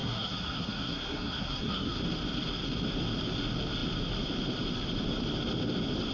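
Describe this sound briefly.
Distant thunder rolling.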